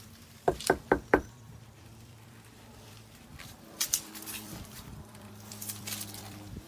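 Four quick knocks on a front door, about half a second in, followed by a few fainter taps and clicks.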